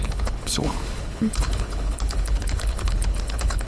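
Typing on a computer keyboard: a quick, irregular stream of key clicks with a low steady hum underneath.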